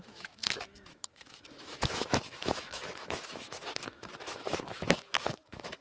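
Handling noise of a phone camera held with a finger over the lens: irregular rubbing, scraping and light knocks against the body, with a few louder bumps.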